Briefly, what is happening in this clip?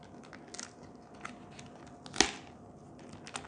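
Clear plastic packaging bag crinkling as it is handled and pulled open.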